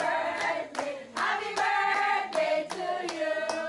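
A group of women singing together while clapping along in a steady rhythm, about two to three claps a second.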